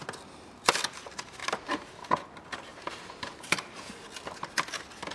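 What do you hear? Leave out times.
Scattered light clicks and knocks from hand-handled parts and tools during timing belt fitting.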